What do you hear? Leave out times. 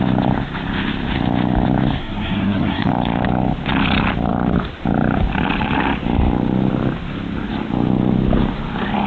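A kitten purring softly and steadily.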